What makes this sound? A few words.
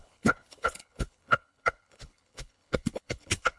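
chopping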